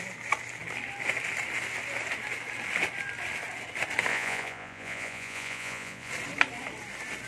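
Plastic bubble-wrap mailer crinkling and rustling as hands pull it open and spread it out, with scattered crackles and one sharper crack near the end.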